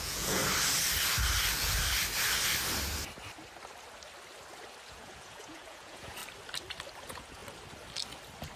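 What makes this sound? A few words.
water splashing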